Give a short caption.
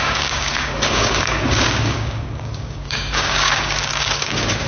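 Clear plastic wrapping film crinkling and crackling in irregular bursts as hands handle and pull at it around wooden curtain rod parts and rings.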